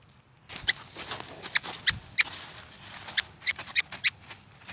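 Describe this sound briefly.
Hoofbeats of a young Andalusian filly walking and trotting on sand footing.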